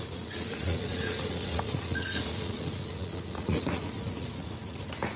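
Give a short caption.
Two kittens play-fighting on and against a cardboard box, their claws scratching and paws patting on the cardboard and rope.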